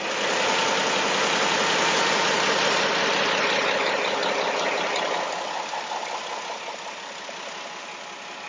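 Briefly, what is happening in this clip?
A 1,380-horsepower Caterpillar marine diesel main engine firing up.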